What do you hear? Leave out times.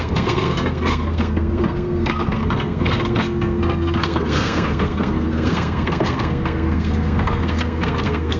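Metal being crushed by a heavy machine: a steady low engine drone under dense, irregular cracks and crunches of metal giving way.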